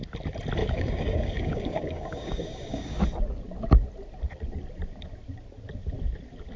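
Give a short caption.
Scuba diver's regulator breathing, faint and muffled through an underwater camera housing.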